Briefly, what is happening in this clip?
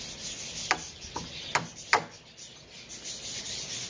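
Steel hammer driving nails into wooden planks.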